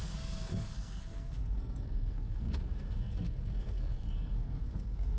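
Car cabin noise while driving on a wet road: a steady low rumble of engine and tyres, with a couple of faint clicks about halfway through.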